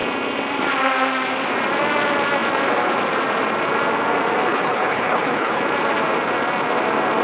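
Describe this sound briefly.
Multirotor drone's motors and propellers buzzing, heard from the drone's own camera, several tones shifting in pitch as it hovers and drops lower.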